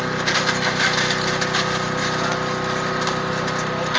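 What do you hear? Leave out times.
Echo Bear Cat SC2170 branch shredder running with a steady hum and light crackling as wood goes through.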